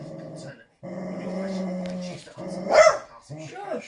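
A pet dog growling in two long, steady rumbles at a treat she is playing with, then giving one sharp, loud bark about three seconds in.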